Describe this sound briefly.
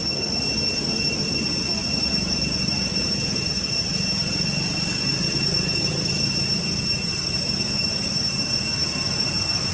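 Steady, high-pitched insect drone of cicadas, holding the same pitch without a break, over a low background rumble.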